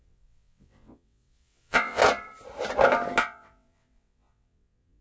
FX Anvil 02
Metal clanking (pitch lowered and used in a scene with metalwork).
impact, metal, strike, clank